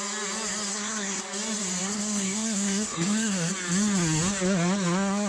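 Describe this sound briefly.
Dirt bike engine working up a steep hill climb, getting louder as it comes closer.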